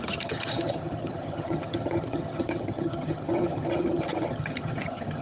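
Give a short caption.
Sheet of acid-free drawing paper being folded by hand into accordion pleats: soft rustling and scratching of paper and fingertips.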